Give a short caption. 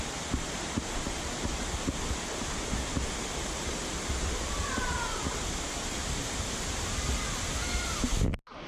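Waterfall rushing in a steady roar, running strong with high water after heavy rain.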